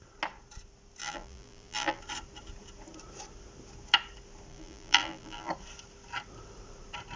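A knife blade scraping and cutting masking tape laid on a steel saw plate: faint, irregular scratches and sharp ticks, the two sharpest about four and five seconds in.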